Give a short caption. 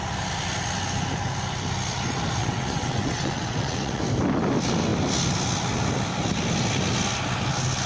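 Heavy tracked vehicles' diesel engines running steadily under load, a Vityaz DT-30 carrier working through deep mud with a tracked engineering vehicle.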